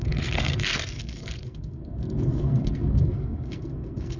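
Plastic snack bag crinkling as it is worked open, loudest in the first second, then lighter crackles, over the steady low rumble of a car.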